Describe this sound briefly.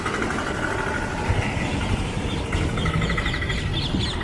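Motor vehicle engine running with a steady low road rumble.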